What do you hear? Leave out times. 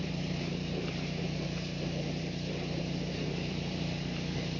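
Engine-driven pressure washer running steadily while its wand hisses as it sprays water and cleaning solution onto an aluminum truck wheel.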